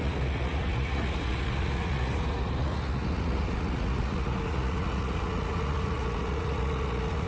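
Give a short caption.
Massey Ferguson tractor diesel engines running hard under load, pulling a trolley bogged in mud. It is a loud, steady drone.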